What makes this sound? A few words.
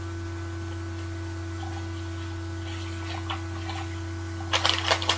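diaper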